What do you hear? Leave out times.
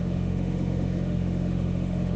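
Diesel engine of a Kubota compact tractor running steadily under working throttle while driving and carrying a load on its front loader, heard from the operator's seat.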